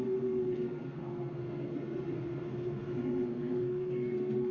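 Snail ride car running along its narrow rail track: a steady hum over the rumble of wheels on the rails, with one sharp click near the end.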